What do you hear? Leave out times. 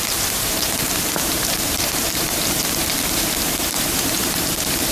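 Seasoned oil sizzling in a frying pan on a propane camp stove: a steady hiss with many small crackling pops.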